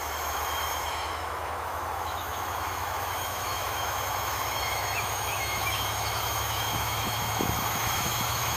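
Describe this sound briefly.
Loaded container freight train of pocket wagons running away on a curve: a low steady rumble.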